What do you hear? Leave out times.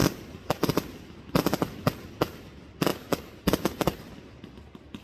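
Fireworks going off all around.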